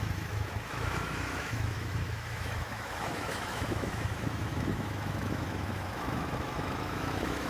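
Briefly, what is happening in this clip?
Quad bike engine running while riding, its revs rising and falling again and again.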